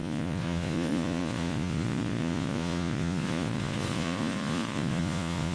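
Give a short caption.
Mud-bog truck engines revving hard, the pitch climbing and falling again and again.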